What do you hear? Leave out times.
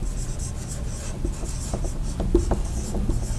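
Whiteboard marker writing on a whiteboard: a run of short, faint scratching strokes with small ticks as the tip moves and lifts.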